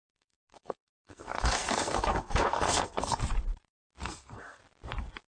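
A printed paper menu handled and put down close to the microphone: a burst of crackling and rustling lasting about two seconds, followed by a few lighter rustles.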